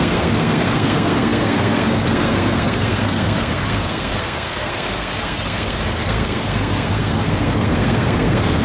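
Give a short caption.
Automatic rollover truck wash running.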